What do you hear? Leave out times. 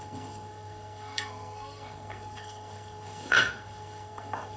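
Picture puzzle cubes set down and knocked against a wooden tabletop.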